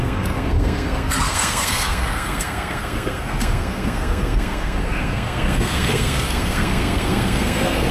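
City street ambience: a steady low hum of car engines and traffic, with a short hiss about a second in.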